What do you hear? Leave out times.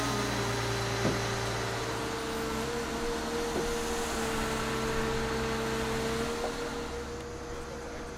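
Diesel power pack of a self-propelled modular transporter running steadily under a heavy load, with a few sharp knocks.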